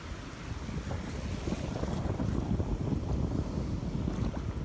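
Surf washing in over a shallow beach, with wind buffeting the microphone in a heavy low rumble.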